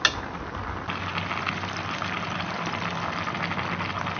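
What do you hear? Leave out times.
Metal spatula clinking and scraping against a stainless steel wok as vegetables and meat are stirred.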